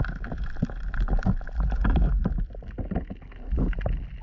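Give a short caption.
Underwater water noise around a diving spearfisher's camera.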